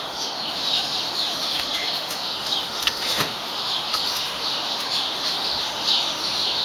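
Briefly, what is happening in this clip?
A flock of small birds chirping.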